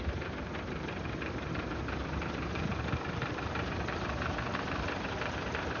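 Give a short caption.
Scania 143H truck's 14-litre V8 diesel engine idling steadily, with an even diesel knock.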